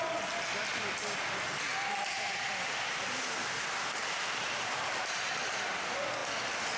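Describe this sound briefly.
Ice hockey rink ambience during play: a steady, loud noisy din with scattered distant shouts from players and spectators.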